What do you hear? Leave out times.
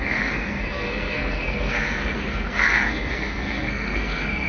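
Dawn birdsong: many short repeated chirps.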